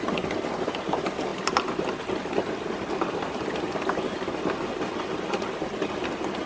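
Steady rush of running water, with scattered light clicks and taps from a brass ball valve and PVC fittings being handled and tightened.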